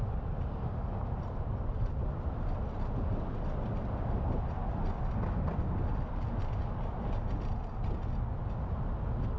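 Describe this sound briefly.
Street traffic, cars and buses passing, heard from a moving bicycle, with a steady low rumble of wind on the microphone.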